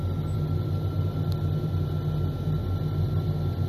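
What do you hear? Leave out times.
Steady, loud low mechanical drone of engines running at an aircraft de-icing stand, heard from inside a vehicle cab.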